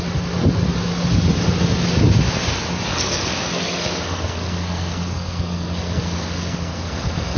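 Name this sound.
road traffic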